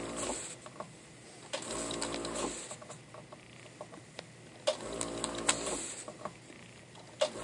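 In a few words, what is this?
desoldering pump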